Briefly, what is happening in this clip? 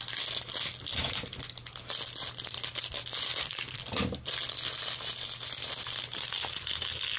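Crinkly packaging rustling and crackling in the hands as a small parcel is handled and unwrapped.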